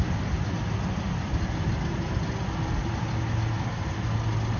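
Boeing 747-400's four General Electric CF6 turbofan engines running at low thrust as the freighter taxis onto the runway: a steady low rumble.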